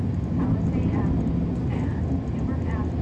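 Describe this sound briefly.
Cummins ISL9 diesel engine of a 2011 NABI 416.15 (40-SFW) transit bus heard from on board, running under changing throttle, with the engine note shifting in pitch and level as the bus drives. It is driven through a ZF Ecolife six-speed automatic transmission.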